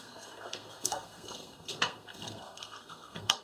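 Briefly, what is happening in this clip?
A ferret tussling with a mop in a bathtub.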